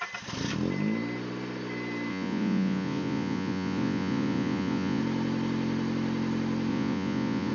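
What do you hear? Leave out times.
2003 Honda Civic's 1.7-litre four-cylinder engine cold-starting.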